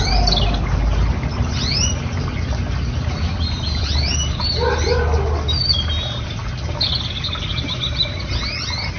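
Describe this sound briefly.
Mixed small aviary finches and canaries chirping and calling together: many quick high chirps and whistled glides, with lower call notes in short repeated runs throughout.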